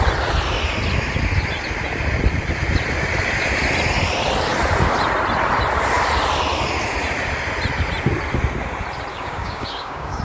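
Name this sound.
wind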